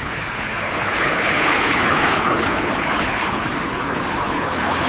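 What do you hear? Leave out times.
Road traffic.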